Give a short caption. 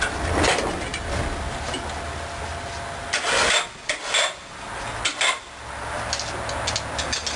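A heavy log being handled on a sawmill bed: repeated knocks and scrapes of wood against the steel bed rails.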